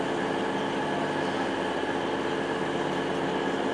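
CrossCountry Voyager diesel multiple unit's underfloor diesel engines running loudly and steadily as the train pulls away from the platform, revved up to move off.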